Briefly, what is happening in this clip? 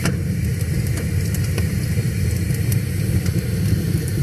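Wood fire of split logs burning in a metal fire pit: a steady low rush of flames with a hiss, broken by scattered sharp crackles and pops.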